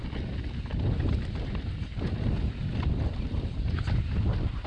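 Wind buffeting the microphone over the rumble of mountain bike tyres rolling fast down a rocky dirt trail, with scattered clicks and knocks.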